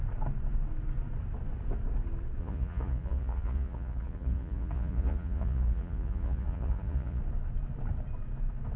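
Cabin sound of a 2018 Jeep Compass Trailhawk crawling up a loose gravel road: a steady low rumble of engine and tyres, with gravel crunching under the wheels and scattered small knocks and rattles from the stones and suspension.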